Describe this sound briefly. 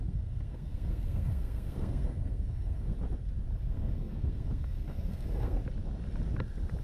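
Loud, steady wind buffeting a moving bicycle's action-camera microphone, a low rumbling rush with a few faint short clicks now and then.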